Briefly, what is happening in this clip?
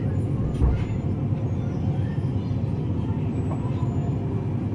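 Steady low background rumble.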